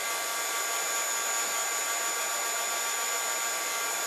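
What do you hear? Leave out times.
Craft heat gun running steadily, its fan blowing with a high, even motor whine as it dries a wet ink-sprayed paper tag.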